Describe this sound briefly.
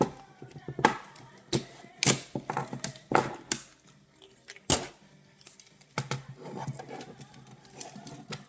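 Plastic and metal parts of a DVD drive clicking and knocking against each other and the wooden table as the drive is taken apart by hand and a screwdriver is worked into its frame. Irregular sharp clicks, several of them loud, come in uneven clusters.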